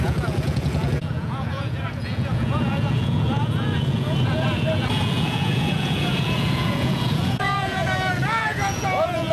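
Many motorcycle and vehicle engines running together at a slow rally pace, a steady low rumble. Voices shout over it, loudest and highest near the end.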